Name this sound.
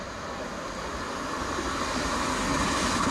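train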